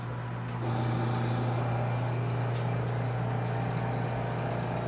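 Vacuum pump of a UV exposure unit's vacuum frame running with a steady low hum, getting louder about a second in and then holding. The frame is not yet pulling a proper seal.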